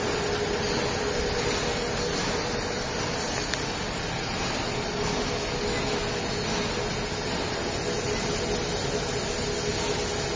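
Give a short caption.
Yamada Dobby A-30H 30-ton high-speed stamping press running, a steady mechanical hiss with a held whine and no separate strokes to be picked out.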